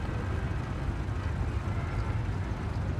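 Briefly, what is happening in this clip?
Engines of several vintage tractors running at a slow crawl as they drive past in a line: a steady low rumble.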